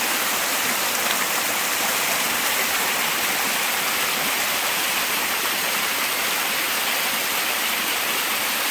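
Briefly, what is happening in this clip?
Water of a small waterfall rushing over rock ledges.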